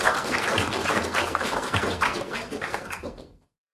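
Audience applauding, many hands clapping together, cut off abruptly about three and a half seconds in.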